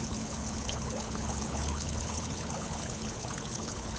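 Wind rushing over the microphone, a steady noise with a low rumble that swells about two seconds in.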